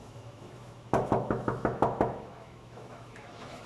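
A quick run of about eight knocks on a wooden hotel-room door, about a second in, followed near the end by a faint click as the door is opened.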